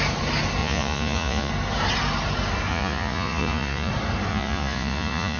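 Self-service car-wash vacuum running steadily, a hum under a strong suction hiss, as its hose nozzle is worked over carpet car floor mats. It comes in abruptly just after the start.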